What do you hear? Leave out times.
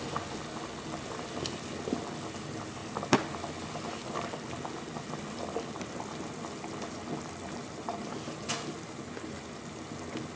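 Pork-bone broth simmering in a stainless steel pot, a steady bubbling hiss, broken by scattered short plops and knocks as chunks of taro are dropped in.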